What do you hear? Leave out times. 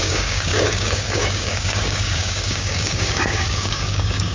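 Food sizzling in hot oil in a pan, steady throughout with small crackles, as it is stirred.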